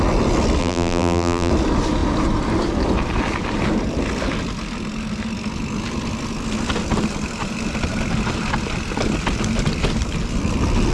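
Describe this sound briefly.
Mountain bike descending a dirt singletrack: a loud, rushing noise of wind on the bike-mounted microphone and knobby tyres rolling over dirt, with frequent small rattles and knocks from the bike over bumps.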